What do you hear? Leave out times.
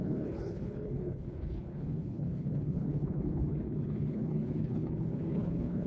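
Several tanks driving across the field, their engines running together in a continuous low din. The engine pitches slowly rise and fall as the tanks move.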